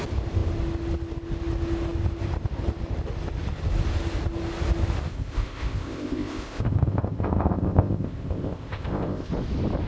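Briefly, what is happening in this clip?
Wind buffeting the microphone and sea water rushing and splashing past the hull of an offshore racing trimaran under way in rough seas.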